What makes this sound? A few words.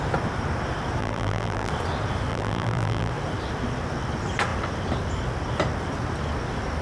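beehive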